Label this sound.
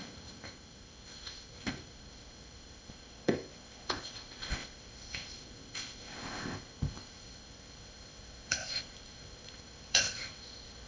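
spoon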